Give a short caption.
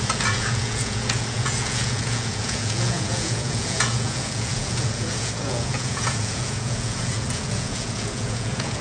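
Food sizzling on a teppanyaki griddle, with sharp clicks and scrapes of the cooking tools scattered through it.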